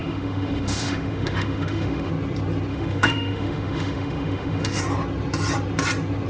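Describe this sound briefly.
A metal utensil scraping and tapping against a stainless steel pan as the cooked eggplant and minced pork are scraped out onto a plate, over a steady low hum.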